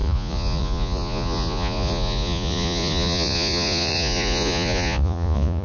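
Radio-controlled 6x6 crawler truck driving through tall grass: a hissing rustle that grows louder as it passes close, then stops abruptly near the end.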